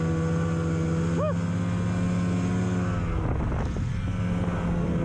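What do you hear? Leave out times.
Snowmobile engine running hard under throttle while riding through snow. The engine note holds steady for stretches and drops and climbs back several times as the throttle is eased and reapplied.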